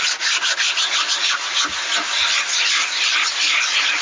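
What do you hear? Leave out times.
A folded piece of sandpaper rubbed by hand over a dried, painted paper illustration page.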